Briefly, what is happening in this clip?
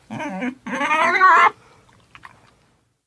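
Pig vocalising.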